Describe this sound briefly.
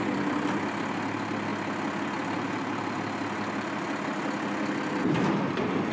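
DSNY rear-loading garbage truck's diesel engine running steadily, with several sharp clanks and thumps as refuse is handled at the rear hopper.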